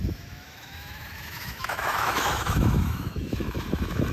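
Losi Promoto RC motorcycle on asphalt: a faint electric motor whine, then about two seconds in a scraping rush followed by a run of knocks.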